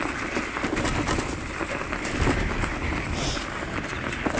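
Diggler dog scooter's tyres rolling along a woodland trail of crusty leftover snow and dry leaves: a steady crunching rumble full of small clicks and rattles from the bumps.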